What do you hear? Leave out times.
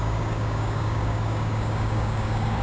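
A Peterbilt semi truck's diesel engine cruising at a steady low drone with road noise, heard from inside the cab, with a faint wavering high whine for much of the time.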